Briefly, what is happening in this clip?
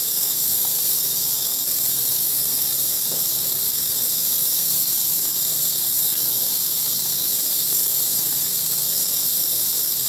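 Steady high-pitched chorus of insects, crickets and the like, droning on without a break.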